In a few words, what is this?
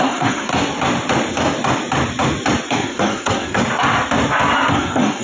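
hammer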